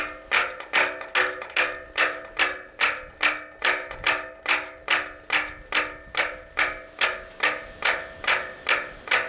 Le Bois-Plage-en-Ré, France - Wind on the boats masts
The weather is good but there's a strong wind today. Masts of the small boats move on the wind.